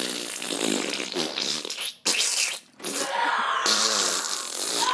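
Comic fart noises: three long rasping ones with short breaks between them, the last the longest.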